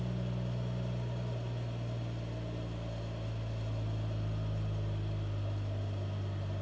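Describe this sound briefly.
Exhaust of a 2019 Mercedes-AMG CLS 53's turbocharged inline-six idling fast just after a cold start.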